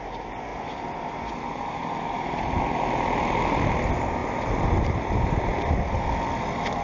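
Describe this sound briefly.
Central air conditioner outdoor condensing units running: a steady hum from the fan and compressor.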